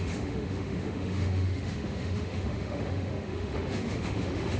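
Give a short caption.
Rumble and wheel clatter of an Indian Railways goods train of open-top wagons passing close by on the adjacent track, heard from a moving passenger train.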